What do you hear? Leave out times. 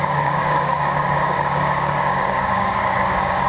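Blade 350 QX quadcopter's brushless motors and propellers humming steadily in hover, heard close up from the camera on the craft. The low part of the hum shifts in pitch now and then as the motors adjust.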